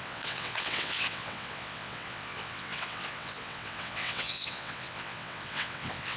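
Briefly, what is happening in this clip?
Thin plastic water bottle crackling and clicking in several short spells.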